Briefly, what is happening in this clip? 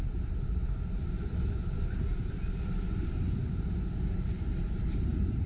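Steady low rumble of a TTC CLRV streetcar running along a city street, picked up by a camera mounted on the outside of the car.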